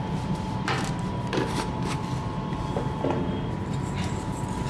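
Wire whisk scraping and knocking against a stainless steel bowl of mashed potato in a few separate strokes, over a steady hum.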